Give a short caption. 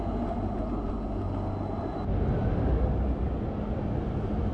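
Loud, steady rumble of a moving vehicle, most like rail transport.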